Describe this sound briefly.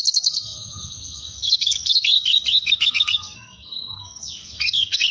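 Male Javan bush lark (branjangan, Mirafra javanica) singing: three bursts of rapid, varied chirps, each with a short fast trill, separated by brief pauses.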